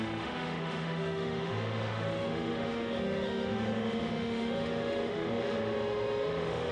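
Loud diesel engines of giant-tyred lifted trucks running hard, the engine note held high and shifting up and down in steps.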